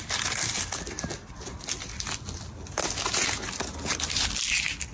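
A piece of translucent plastic film being peeled off a cured epoxy joint on a webbing strap and crumpled in the hand, crinkling and tearing in a run of short crackles. The loudest bursts come about three seconds in and again a second and a half later.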